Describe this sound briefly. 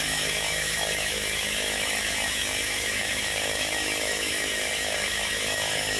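Cessna Caravan's single turboprop engine running as the plane taxis.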